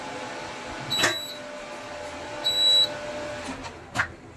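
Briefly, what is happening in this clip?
Prestige induction cooktop running with its cooling fan humming steadily, and the unit giving about five short high beeps at irregular intervals after the pan is lifted off the coil, typical of an induction cooker signalling that no vessel is detected.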